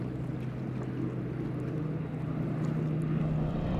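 Turboprop drone of firefighting planes flying past: first the single-turboprop Air Tractor AT-802A Fire Boss, then the twin-turboprop Canadair CL-415 overhead. The drone holds a steady pitch, steps up in pitch about halfway through, and grows louder toward the end.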